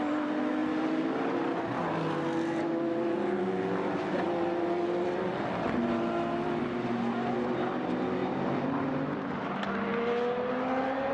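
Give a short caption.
Several GT and prototype race cars driving at speed, their engine notes rising and falling as they accelerate, shift and pass one after another.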